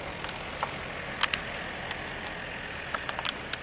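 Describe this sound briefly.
Piper L-21B's flat-four engine idling at a distance as the light plane taxis, a steady low drone. Many short, sharp clicks come at irregular moments over it.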